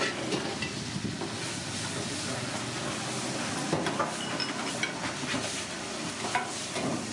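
Steady sizzling of food frying, with a few short sharp clicks and knocks of kitchen utensils scattered through it.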